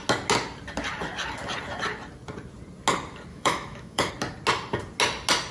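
Metal spoon stirring oatmeal in a ceramic bowl, clinking against the side of the bowl about twice a second, with a quieter stretch about halfway through.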